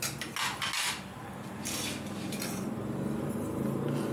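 A few sharp clinks of utensils against a metal kadhai in the first second. Then a steel ladle stirs and scrapes through thick creamy gravy, a steady low rustle that slowly grows louder.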